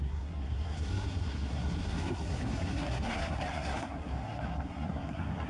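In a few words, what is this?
diesel locomotive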